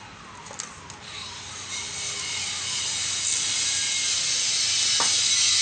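Gritty bonsai soil mix poured into a pot: a hissing rush of granules that builds about one and a half seconds in and cuts off suddenly near the end.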